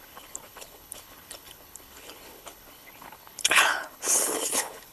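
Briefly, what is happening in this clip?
Close-miked eating sounds of someone eating rice and smoked pork fat by hand: chewing, lip smacks and several loud, sharp sucking slurps.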